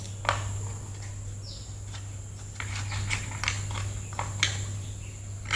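Light, irregular taps and knocks of a brush handle on a wooden cutting board as modelling clay is rolled out thin, about eight of them over a few seconds.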